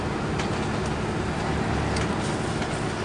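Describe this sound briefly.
Cabin sound inside a 2002 MCI D4000 coach under way: its Detroit Diesel Series 60 diesel gives a steady low hum, with road noise and frequent short clicks and rattles from the interior.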